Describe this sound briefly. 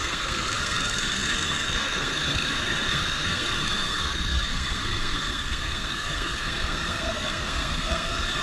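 Motorcycle engine running as the bike rides along, with a steady rumble of wind on the microphone.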